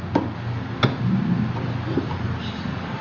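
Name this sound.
drive belt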